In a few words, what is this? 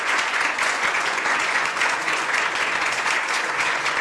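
applause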